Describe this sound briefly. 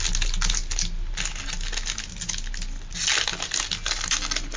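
A trading-card pack's foil wrapper being torn open and crinkled by hand: soft crackling.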